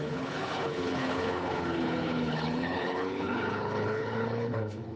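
Pickup truck engine revving as the truck pulls away, its pitch rising and falling through the gears, stopping sharply near the end.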